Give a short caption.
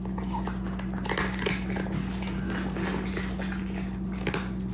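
Cats eating from ceramic bowls: irregular crunching and small clicks of chewing, with a steady low hum underneath.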